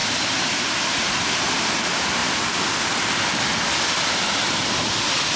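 Ocean surf breaking on a sandy beach: a steady, loud rush of waves.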